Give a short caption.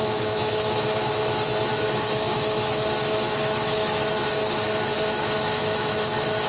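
Dog food making machinery running steadily: a loud, even machine noise with a constant high-pitched whine over several lower hums.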